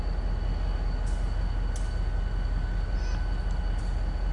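A standing passenger train's machinery running: a steady low rumble with a thin constant whine over it. A few faint crunches of footsteps on gravel.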